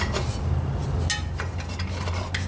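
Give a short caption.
Irregular metal-on-metal clinks and scrapes of a screwdriver prying and working at a muffler that has crimped itself tight onto a Ford 800 tractor's exhaust pipe.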